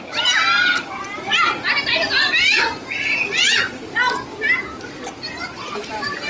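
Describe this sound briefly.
Children's high-pitched voices calling and chattering over one another, mixed with the talk of a crowd of adults.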